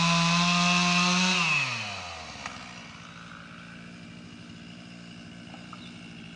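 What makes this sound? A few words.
engine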